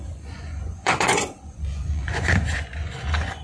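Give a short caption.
Small hard clicks and taps of repair tools being handled and put down on a workbench.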